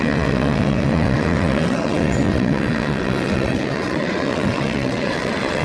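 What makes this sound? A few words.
freight train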